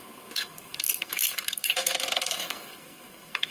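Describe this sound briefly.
Plastic and metal parts of a 1:24 scale model car clicking, snapping and clattering as they are prised apart by hand.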